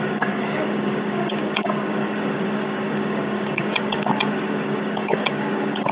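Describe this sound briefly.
Computer mouse button clicking: a few dozen short, sharp clicks at an irregular pace, some in quick pairs, over a faint steady hum.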